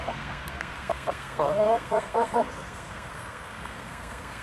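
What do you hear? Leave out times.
Brahma hens clucking.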